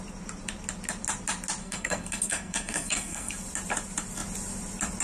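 Metal spoon beating eggs in a glass bowl, clinking against the glass in a quick run of about five taps a second, then a few slower taps near the end.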